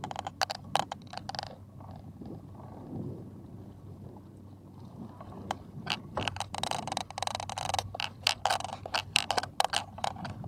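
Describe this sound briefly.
Fishing reel being cranked while a fish is fought on a bent trolling rod: dense, irregular clicking and rattling in long stretches, over a steady low hum.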